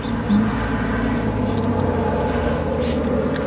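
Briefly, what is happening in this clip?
Steady low hum of a car engine idling, heard from inside the cabin, with chewing and a scatter of small clicks from eating.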